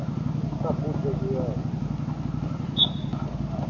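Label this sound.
voices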